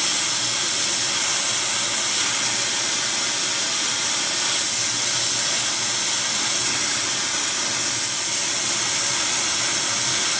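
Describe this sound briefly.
Oxy-acetylene welding torch flame hissing steadily as it heats steel plate.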